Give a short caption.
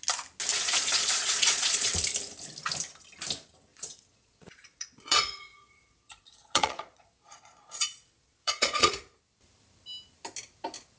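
Kitchen work sounds.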